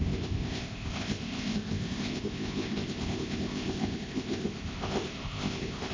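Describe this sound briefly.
Hamner Racing Engines V8 in a Monte Carlo stock race car running steadily and loud, its pitch shifting slightly now and then.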